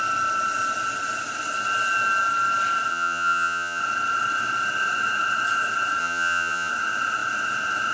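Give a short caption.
CNC automatic lathe running while turning small screws under flood coolant: a steady high whine with a fainter, higher tone above it, over the hiss and splash of coolant.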